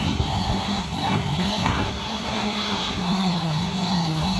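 Diesel engine of a 14-ton tracked excavator running as it works a log grapple, its pitch rising and dipping as the hydraulics take load, with a couple of knocks about a second in.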